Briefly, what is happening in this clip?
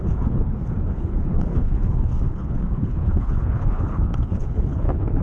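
Steady wind rush on the microphone of a moving vehicle, heaviest in the low range, with road and motor noise underneath.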